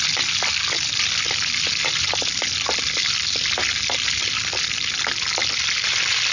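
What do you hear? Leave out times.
Green leaves deep-frying in hot oil in a steel wok, a steady sizzle with many sharp crackles and pops. A metal spatula stirs them now and then.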